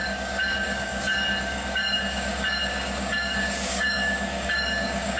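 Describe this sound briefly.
Union Pacific EMD SD70ACe diesel-electric locomotive passing close by at the head of a covered-hopper train.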